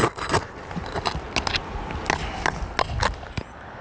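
Asphalt roof shingles being handled and set in place: a string of irregular sharp taps and clicks with light scraping, the loudest taps a little past halfway.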